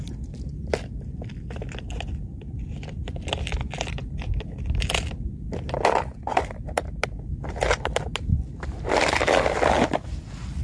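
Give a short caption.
Footsteps crunching and scraping on a dry, cracked mud embankment, coming as irregular short crunches.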